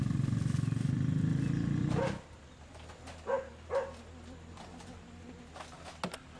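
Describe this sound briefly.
Motor scooter engine idling steadily.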